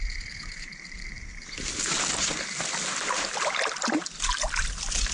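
Water splashing and sloshing at the pond's edge, starting about two seconds in, as a hooked trout thrashes near the surface while being reeled in.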